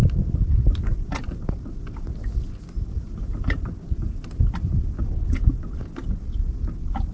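Sounds aboard a fishing kayak afloat: a low, uneven rumble with scattered short, sharp clicks and knocks at irregular moments.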